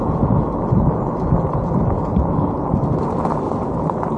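Tyres of a mobility scooter rolling over a gravel road: a steady rumble and crunch, with irregular small knocks as the wheels jolt over stones.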